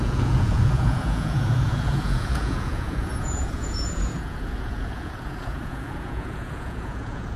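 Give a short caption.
City road traffic.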